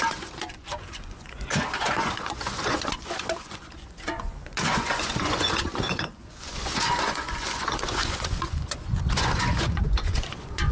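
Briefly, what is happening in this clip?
Plastic rubbish bag rustling and crinkling as gloved hands rummage through it, with many sharp clinks and knocks of glass bottles and rubbish being shifted.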